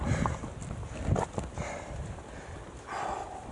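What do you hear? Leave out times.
Hands and shoes scuffing and knocking on rock as a climber downclimbs a rock face by hand, with the climber's breathing close to the body-worn microphone. The knocks and scrapes come irregularly throughout.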